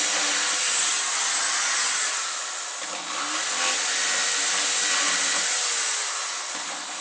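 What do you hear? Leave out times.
Electric drill boring holes into a wooden plank.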